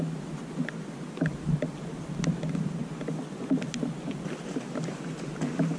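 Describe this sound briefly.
Light rain: scattered drops ticking irregularly close by over a soft, steady rain noise.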